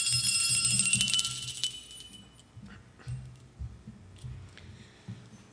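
A small hand bell rung rapidly: a bright, loud ringing of many quick strikes that stops about two seconds in and dies away.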